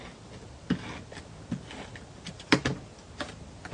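A few soft, separate clicks and taps as a handheld tape runner lays adhesive on red cardstock and the card pieces are handled, the sharpest click a little under three seconds in.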